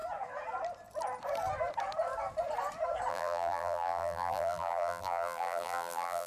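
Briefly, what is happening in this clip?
A pack of beagles baying in full cry on a rabbit's scent trail, many voices overlapping.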